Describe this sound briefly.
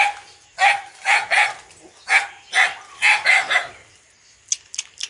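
Puppies yipping and barking over and over in short, high-pitched calls.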